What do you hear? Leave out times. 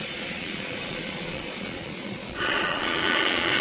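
Steady hissing background noise in a metal fabrication workshop.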